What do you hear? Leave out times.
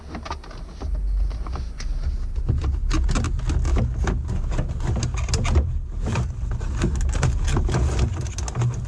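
Black plastic center console trim of a Jeep Wrangler TJ being handled and worked down over the shifter and transfer-case levers: scattered plastic knocks, clicks and scrapes.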